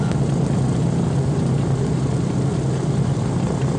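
The DC-3's radial piston engine idling on the ground, a steady low drone heard from inside the cabin while the propeller turns.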